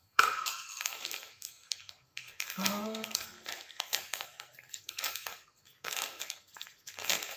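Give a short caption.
Plastic packaging and small headset parts being handled by hand, crinkling and rustling in irregular bursts.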